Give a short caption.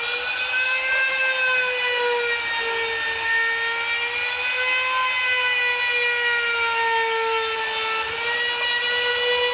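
Electric trim router with a round-over bit running at speed while cutting, a steady high whine whose pitch wavers gently up and down as the bit rounds over the edges of a wooden frame.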